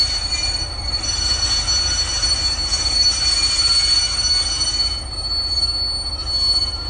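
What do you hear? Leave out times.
Railway wheels on rails during slow rail movements.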